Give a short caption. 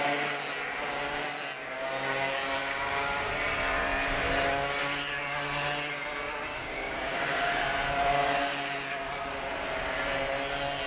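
Several small two-stroke racing kart engines buzzing and revving past, their pitch rising and falling as they go through corners.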